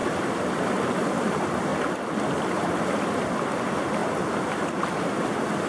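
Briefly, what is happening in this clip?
River rapids rushing steadily over rocks, a constant even roar of white water.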